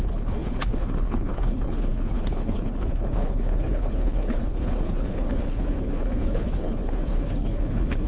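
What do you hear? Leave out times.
Steady heavy wind rumble on a bike-mounted camera's microphone while a mountain bike rolls over dirt and gravel track, with scattered knocks and rattles as it goes over bumps.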